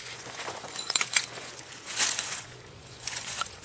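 Hands digging through loose soil, roots and dry leaf litter to free a buried glass bottle: scraping and rustling with crackles, and a quick cluster of sharp clicks about a second in.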